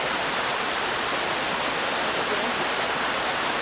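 A steady, even hiss with no distinct events.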